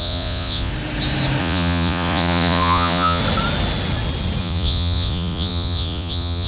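Cicadas singing in a string of short, high buzzes, just under two a second, with one long held buzz in the middle.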